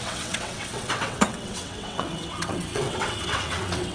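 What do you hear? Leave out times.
Steady sizzle of cooking oil.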